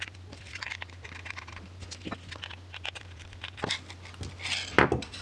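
Small screwdriver backing screws out of an aluminium card wallet while loose screws and wallet parts are handled on a wooden table: a quick jumble of small clicks, scrapes and rustles, with louder knocks near the end as parts are set down.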